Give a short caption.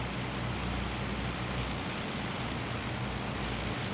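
Avro Lancaster bomber's four Rolls-Royce Merlin V12 piston engines running steadily on the ground with propellers turning, a loud, even, low drone.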